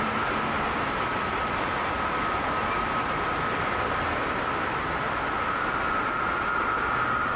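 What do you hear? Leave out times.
Electric metro train running.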